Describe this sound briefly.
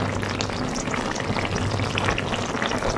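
Clay tagine simmering over a charcoal brazier, its oily sauce sizzling faintly with a steady patter of tiny crackles, while a wooden spoon scoops the sauce over the onions.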